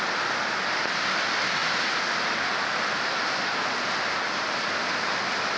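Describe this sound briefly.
Rain falling steadily, a loud, even hiss without a break.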